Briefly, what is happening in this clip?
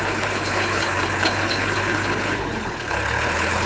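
Heavy-equipment engines running steadily, from a Case crawler dozer and an excavator.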